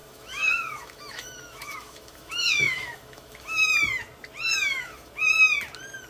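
Newborn kittens mewing over and over, about two high, thin cries a second, each one rising and then falling in pitch, during bottle-feeding of milk.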